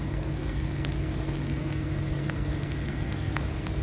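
Hoisting motors lifting a large steel roof truss, giving a steady low hum with a constant tone. When they pull under load they have a different sound.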